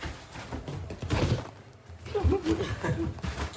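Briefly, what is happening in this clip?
A puppy's paws thudding on the cushions of a leather sofa as it runs and leaps across them, with repeated thumps.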